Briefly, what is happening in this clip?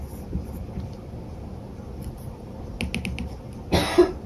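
Apple Pencil tip tapping and scratching on the iPad's glass screen in short, faint sketching strokes.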